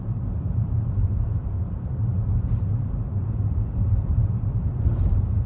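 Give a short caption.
Steady low rumble of a car's engine and tyres on a snowy road, heard from inside the cabin.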